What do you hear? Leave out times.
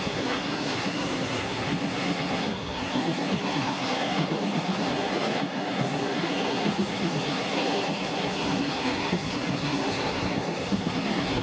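Container freight train hauled by an EF210 electric locomotive running past alongside the platform: a steady rumble of wagon wheels on the rails, with scattered clicks and knocks.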